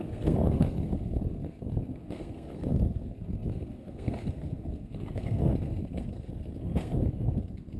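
Downhill mountain bike descending a rough dirt trail at speed: heavy wind rumble on the microphone, uneven and surging, with the rattle and a few sharp knocks of the bike over bumps and roots.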